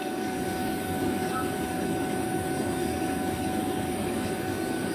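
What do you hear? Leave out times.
Fieldpiece VP85 two-stage rotary-vane vacuum pump running steadily with a constant hum and whine, pulling a deep vacuum of about 200 microns.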